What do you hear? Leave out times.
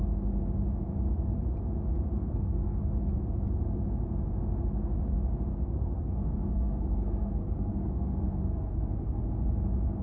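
Car driving at highway speed.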